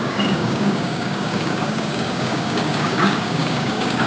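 Steady running noise of electric bumper cars rolling across the ride's metal floor, an even din with no clear tone.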